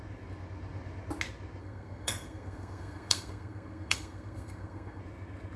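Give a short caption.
Sharp clicks and taps of a metal spoon against a plastic rice-ball mould as fried rice is packed in, and of the mould's clear plastic lid being fitted and snapped shut, about half a dozen in all. A steady low hum runs underneath.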